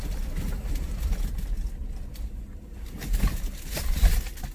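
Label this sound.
car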